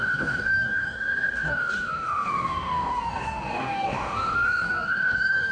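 Emergency vehicle siren wailing: the pitch falls slowly over about four seconds, then sweeps quickly back up and holds high near the end.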